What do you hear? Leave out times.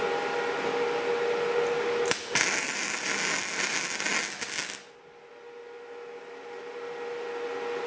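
MIG welding arc from a Stahlwerk MIG 135 IGBT inverter welder, crackling and spitting in short test beads, which the owner says he is making without shielding gas. There are four bursts.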